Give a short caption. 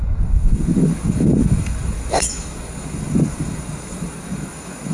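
Driver striking a golf ball off the tee.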